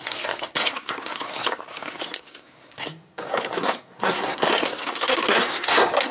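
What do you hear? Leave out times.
Paper instruction manual rustling as its pages are leafed through.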